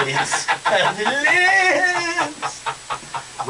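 A person's voice making wordless sounds: choppy at first, then a long wavering held note about one and a half seconds in, which fades out before the end.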